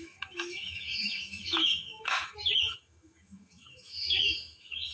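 Small birds chirping in short, scattered calls, with a couple of sharp plastic clicks from the blender cup base and blade assembly being handled; the loudest click comes a little over two seconds in.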